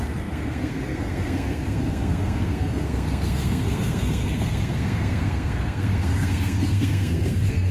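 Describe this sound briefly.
Florida East Coast Railway freight train of autorack and double-stack container cars rolling steadily past, its wheels rumbling and clicking over the rails.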